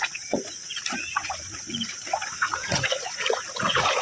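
Water splashing and trickling in irregular small splashes, with scattered light knocks.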